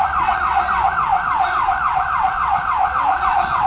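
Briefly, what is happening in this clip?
Ambulance siren sounding continuously.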